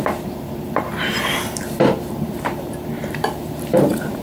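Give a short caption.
Several sharp clinks and knocks of a drinking glass and a metal spoon against the table and bowl, over a steady low hum.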